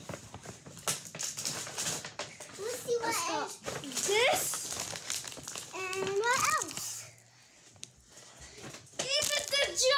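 Plastic packaging crinkling and rustling as it is pulled out of a paper gift bag, with a child's voice rising into squeals about three and a half and six and a half seconds in.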